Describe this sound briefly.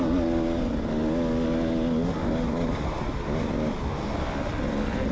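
Off-road dirt bike engine ridden hard on a rough trail, its revs rising and falling over and over with the throttle.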